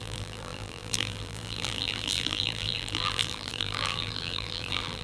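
Small birds chirping and twittering, with a faint steady hum under them.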